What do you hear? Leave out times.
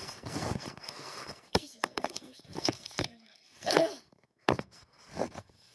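Phone handled and shifted about close to its microphone: rubbing, rustling and a string of knocks and clicks, with a few short vocal sounds in between.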